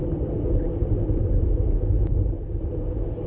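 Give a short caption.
Steady rumble of wind rushing over the camera microphone and road-bike tyres rolling on asphalt, at a group-ride pace of about 40 km/h.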